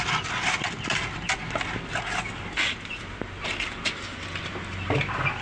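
Sand being stirred by hand in a plastic tray: light gritty scraping with scattered sharp clicks and knocks, several in the first couple of seconds and fewer after.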